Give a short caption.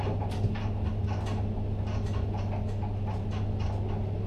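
Ship-to-shore container crane heard from the operator's cab: a steady low machinery hum.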